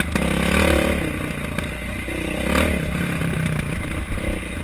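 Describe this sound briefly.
Dirt bike engine running under load on a rough trail, its revs rising and falling with the throttle, with clatter and scraping from the bike over rocks and ruts.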